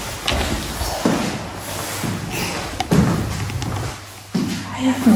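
A few knocks and thuds on a tiled floor while someone walks through the room: a sharp click about half a second in and a heavier knock a little after halfway. Near the end comes a short, low voice-like sound.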